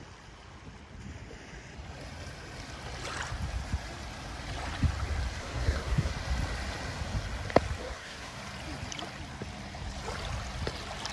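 Small sea waves washing and lapping in the shallows right at the microphone, with wind rumbling on the microphone. There is one sharp click about seven and a half seconds in.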